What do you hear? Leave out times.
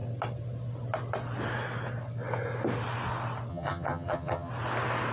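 Remote control buttons clicking, a dozen or so sharp presses, several in quick pairs, with soft rustling between them. A steady low hum runs underneath.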